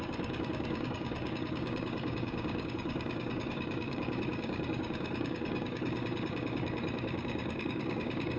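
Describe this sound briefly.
Small Mercury four-stroke outboard motor running steadily at low trolling speed, an even hum that does not change.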